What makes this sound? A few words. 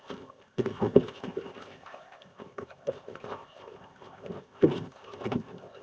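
boat hull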